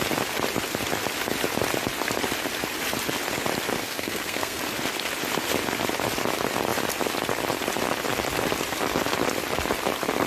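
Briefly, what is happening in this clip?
Steady light rain, with a dense, even hiss of countless small drop impacts close by.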